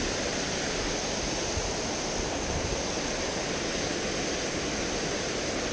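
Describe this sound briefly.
Steady rushing of water pouring over a low dam spillway into the creek pool.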